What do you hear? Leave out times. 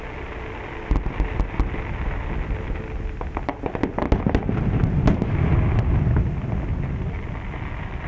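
Aerial fireworks going off: scattered sharp bangs and crackles.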